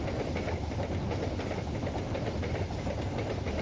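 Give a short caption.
Empty open-top coal wagons of a Babaranjang coal train rolling past close by, a steady rumble of steel wheels on the rails.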